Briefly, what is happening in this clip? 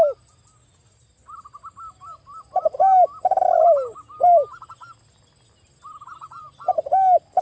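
A spotted dove and a zebra dove calling together.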